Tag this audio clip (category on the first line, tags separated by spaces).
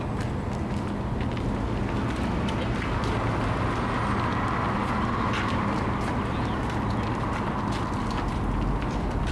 Soundscapes > Urban
sidewalk chatting city soundscape traffic street field-recording people walking ambience pedestrian